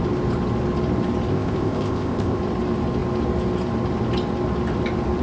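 Steady air-conditioner hum with a few constant tones, and faint scattered crackles and clicks of crispy fried chicken being torn apart by hand and chewed.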